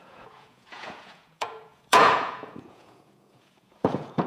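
Ball-peen hammer striking a hand impact driver set in a screw of the crankshaft's trigger wheel, to break the screw loose so the wheel can come off. There are several sharp metallic blows, the loudest about two seconds in with a ringing tail, then two quick blows near the end.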